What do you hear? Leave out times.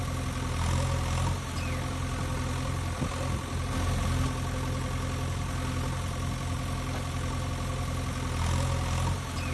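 Engine idling steadily. It is a looped recording.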